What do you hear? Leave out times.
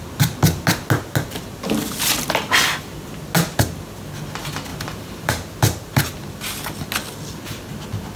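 Pencil and hands working on sketchbook paper, faint.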